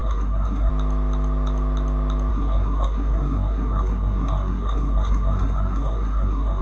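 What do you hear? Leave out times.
Steady electrical hum.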